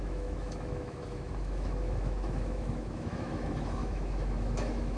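Diesel dump truck engine running steadily at low revs as the truck moves slowly into position, a deep steady rumble with a faint hum over it. A brief sharp click near the end.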